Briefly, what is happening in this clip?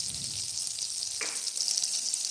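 Pieces of offal frying in foaming butter in a nonstick pan: a steady sizzle with a few sharp pops of spattering fat scattered through.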